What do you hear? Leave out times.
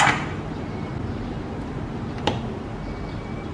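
Metal mesh strainer clinking and knocking against a stainless steel pot and bowl while foam is skimmed from boiling water: scattered sharp clicks.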